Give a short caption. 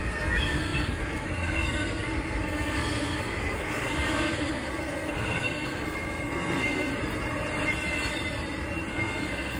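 Double-stack intermodal freight train's cars rolling past at steady speed: a continuous rumble of wheels on rail with a thin high squeal of wheels over it.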